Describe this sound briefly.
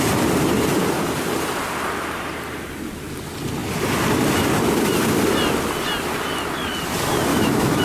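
Small waves breaking and washing up a sandy beach.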